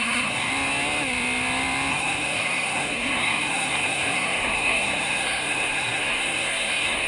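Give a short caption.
Open-wheel formula race car's engine heard onboard at racing speed.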